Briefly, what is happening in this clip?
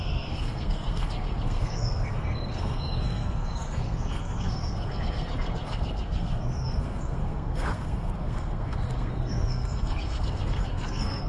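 Steady low rumble of a motorcycle ride with wind on the microphone.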